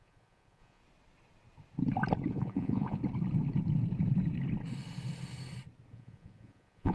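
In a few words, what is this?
scuba regulator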